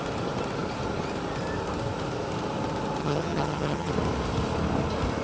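Motorcycle engine running steadily while the bike rides along at low speed, with road noise.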